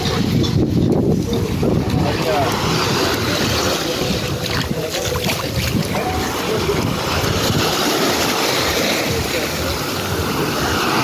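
Small waves washing and breaking on a sandy shore, with wind buffeting the microphone. A broader surge of wash comes about eight seconds in.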